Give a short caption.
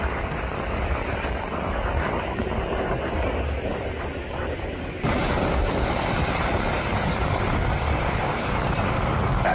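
Boeing 777-300ER's twin GE90 turbofans at takeoff thrust: a loud, steady jet-engine rumble with wind on the microphone.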